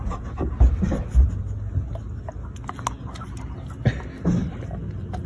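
A dog eating a slice of cantaloupe: irregular wet chewing clicks and smacks, with two dull thumps about half a second in.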